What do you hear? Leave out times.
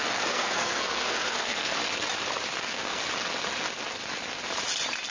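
Very heavy rain falling on a tent.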